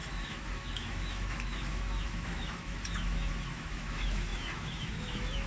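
Birds cheeping in a run of short, falling calls several times a second over a steady low rumble, with a few sharp clicks of a metal spoon against cockle shells.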